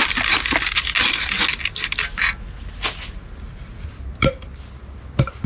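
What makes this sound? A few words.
saw and hatchet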